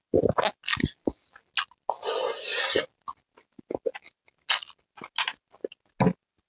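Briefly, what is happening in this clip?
A person chewing grilled chicken and rice, with scattered wet mouth smacks and clicks.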